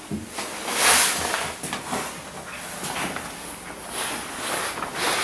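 An interior panelled door being handled and footsteps on carpet: a soft knock just after the start, a louder rustling swish about a second in, and more swishes and light knocks, another strong one near the end.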